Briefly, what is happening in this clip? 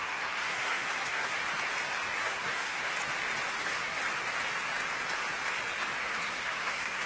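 Concert hall audience applauding steadily, a dense, even clapping that keeps going without a break.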